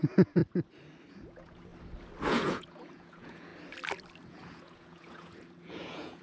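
A person bathing in cold river water: a few quick gasping sounds at the start, then breathy puffs and small splashes, with water lapping right at the camera.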